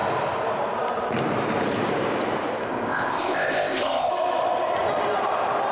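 Indoor futsal play: the ball being kicked and bouncing on the court, with players calling out, all echoing in a large sports hall.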